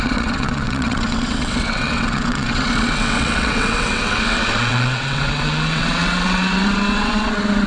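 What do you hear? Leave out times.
Kart's 125cc two-stroke TAG engine heard from the driver's seat, revving up and dropping back again and again as the kart accelerates out of corners and lifts into the next ones. Wind rushes over the microphone throughout.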